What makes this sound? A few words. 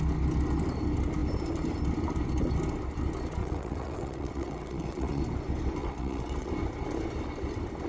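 diesel engine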